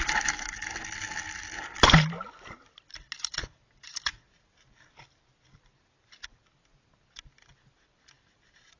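Underwater camera on a fishing line cast out: a loud rush of air noise as it spins through the air, a sharp splash as it hits the water nearly two seconds in, then faint scattered clicks and rattles under water as the wobbler is retrieved.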